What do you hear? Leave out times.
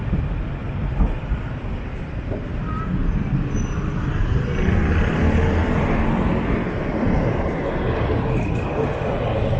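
Street traffic ambience: motor vehicles running and passing.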